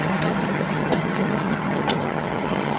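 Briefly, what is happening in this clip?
Steady outdoor background noise with a low hum, like distant traffic, and a couple of faint ticks.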